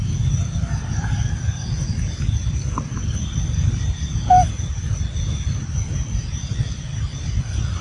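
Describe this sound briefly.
Outdoor ambience: a steady high insect drone over a low rumble.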